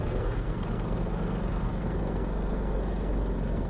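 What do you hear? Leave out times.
A paramotor engine running loud and steady.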